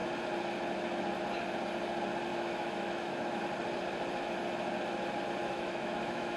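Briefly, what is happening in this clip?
TimberKing 1220 bandsaw mill's engine idling steadily, with a constant hum and no change in speed, while the blade is not cutting.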